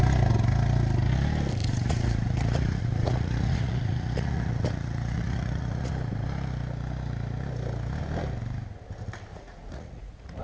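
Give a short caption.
Dirt bike engine labouring up a steep, rocky hillclimb.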